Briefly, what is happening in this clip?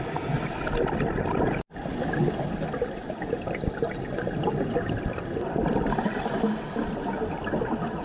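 Underwater sound at a scuba diver's camera: a steady rumble of water noise.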